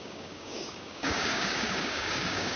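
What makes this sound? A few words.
wind and water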